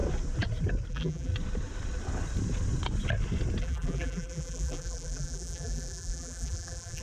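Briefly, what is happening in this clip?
Mountain bike rolling fast down a dirt trail: wind buffeting the chest-mounted action camera's microphone over a low tyre rumble, with frequent sharp clacks and rattles as the bike goes over bumps.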